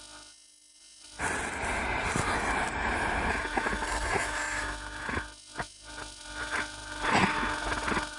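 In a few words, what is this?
train horn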